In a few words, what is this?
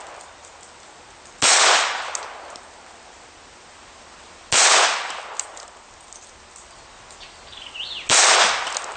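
pistol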